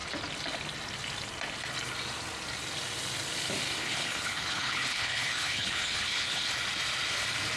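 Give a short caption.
Salmon fillet sizzling in a grill pan.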